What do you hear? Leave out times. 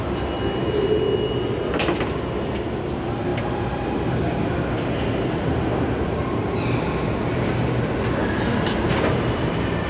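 A steady rumbling noise with a few sharp metallic knocks, of tools working under a vehicle, scattered through it.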